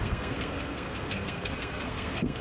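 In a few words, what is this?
ticking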